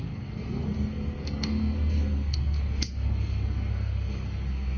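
Plastic quick-release chin-strap buckle of a motorcycle helmet being clicked open and shut by hand: a sharp click at the start, a few light clicks in the middle and a louder snap about three seconds in. A steady low rumble runs underneath.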